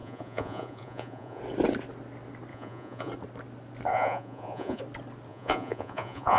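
Wooden spoon clicking against a soup bowl as soup is spooned up and slurped, with chewing between. A loud slurp comes near the end.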